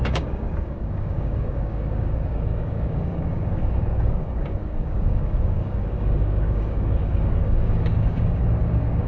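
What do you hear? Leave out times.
Volvo FH truck on the move, heard inside the cab.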